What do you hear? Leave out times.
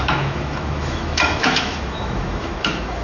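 Sharp metallic clicks and taps of a long flat pry bar working against a drive-belt tensioner clamped in a vise, prying the tensioner apart. The clicks are scattered.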